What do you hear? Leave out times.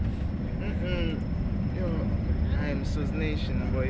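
Steady low rumble of a coach bus's engine and road noise inside the passenger cabin, with voices laughing and talking over it.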